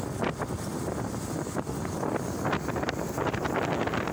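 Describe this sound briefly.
Wind buffeting the microphone on a moving motorcycle, over the steady sound of its engine and tyres on the road.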